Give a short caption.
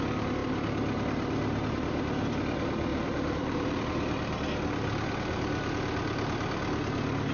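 Farm tractor engine running steadily at a constant working speed while it drives a mounted boom sprayer.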